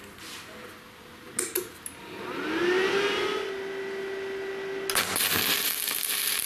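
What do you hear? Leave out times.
Stick (arc) welding a steel nut to a plate.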